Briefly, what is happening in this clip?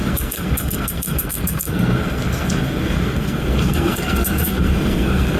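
Steel scissors worked open and shut by hand, giving sharp metallic clicks.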